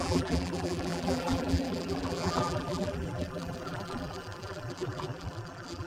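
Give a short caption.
Tram passing along a viaduct, running with irregular knocks from its wheels on the track.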